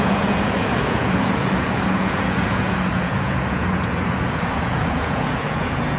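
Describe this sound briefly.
Steady traffic noise: a constant low engine hum with an even hiss over it.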